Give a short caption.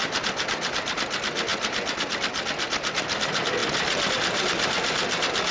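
Split-flap departure board flipping: a rapid, continuous clatter of flaps as the rows change over.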